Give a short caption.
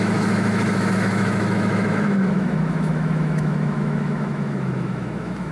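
Turbocharged Ford Mustang GT V8 running while the car is driven at a steady pace, its engine note changing pitch a couple of times.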